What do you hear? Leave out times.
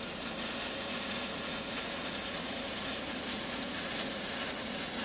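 Stick welding arc from a 7018 electrode at about 110 amps: a steady, even crackle as the rod burns and is dragged along the bead.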